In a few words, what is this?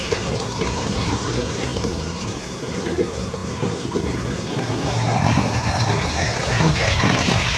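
water tap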